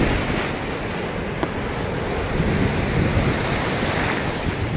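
Breaking waves and surf washing through the shallows, with wind buffeting the microphone.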